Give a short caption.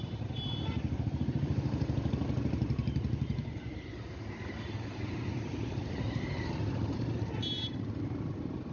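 Street traffic heard from a moving vehicle.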